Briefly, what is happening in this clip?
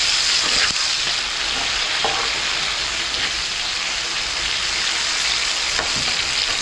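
Chopped tomatoes and onions hitting hot oil in a frying pan and sizzling loudly, with a spoon knocking and scraping as they are stirred.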